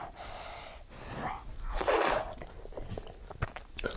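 Close-miked eating sounds of a person eating fufu with okra soup by hand. A soft breathy hiss comes first, then one loud breathy burst about two seconds in, then small sharp mouth clicks of chewing near the end.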